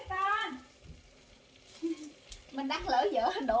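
People's voices in a room: a short high-pitched utterance at the start, a lull, then lively overlapping talk or exclamations near the end.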